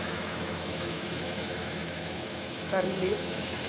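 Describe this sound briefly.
Tomatoes and spices for rasam steadily sizzling as they cook in a pot on a gas stove.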